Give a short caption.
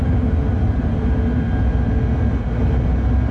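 Bombardier Traxx class 186 electric locomotive hauling a freight train at speed, heard from the cab: steady running noise of wheels on rail and traction drive, with faint steady tones over it and a few brief clicks.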